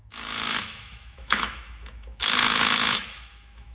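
Cordless impact wrench run in short bursts, tightening nuts on an ATV's rear wheel: a half-second burst, a brief blip, then a longer, louder burst of hammering.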